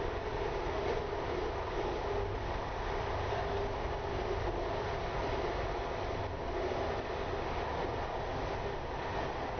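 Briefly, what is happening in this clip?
Train running steadily along the track: a continuous rumble of wheels on rails with a steady hum, unbroken throughout.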